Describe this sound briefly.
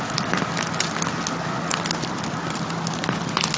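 Wood fire in a pottery pit-firing pit, crackling with irregular sharp pops and snaps.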